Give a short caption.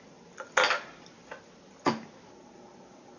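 Tableware clinking and knocking on a table.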